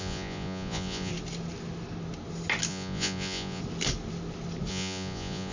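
Trading cards and packs being handled by gloved hands: a few short, sharp clicks and snaps about two and a half to three and a half seconds in, over a low steady hum.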